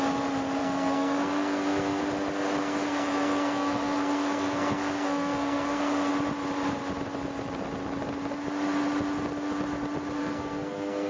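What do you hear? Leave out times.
Jet ski engine running at a steady high pitch while underway.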